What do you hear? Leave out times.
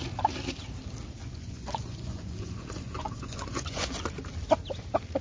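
Chickens clucking softly now and then over a low steady rumble.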